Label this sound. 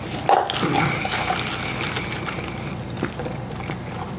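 drinking straw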